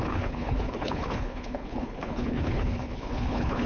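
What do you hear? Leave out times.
Mountain bike running down a rocky dirt trail: a continuous rumble and rattle of tyres and bike over rock, with wind on the microphone and a steady hum throughout.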